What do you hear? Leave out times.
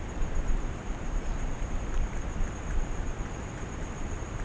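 Wind buffeting the microphone: an uneven low rumble and hiss that swells and falls, with a thin, steady high whine over it.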